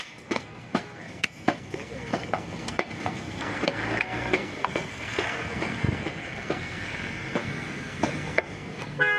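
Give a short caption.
Heavy butcher's cleaver knocking on a wooden log chopping block as beef is chopped.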